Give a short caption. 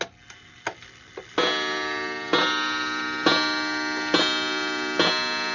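Korean-made Unique 31-day pendulum wall clock ticking softly.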